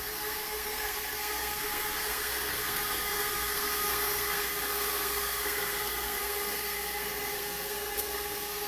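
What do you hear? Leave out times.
A homemade chicken-egg incubator running: a steady electric motor hum with two clear steady tones, from its fan and egg-turning roller motors.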